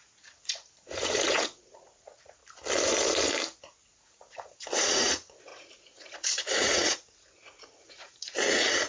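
Five loud wet slurps with short pauses between them: cold naengmyeon broth sipped from a bowl, then a mouthful of the noodles slurped up.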